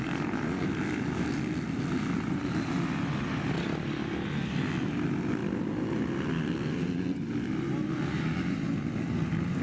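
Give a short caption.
Several motocross motorcycle engines revving hard together as the bikes race past, a loud continuous overlapping engine noise.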